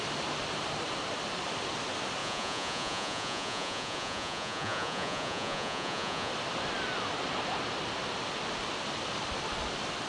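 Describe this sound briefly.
Sea surf breaking and washing up a sandy beach.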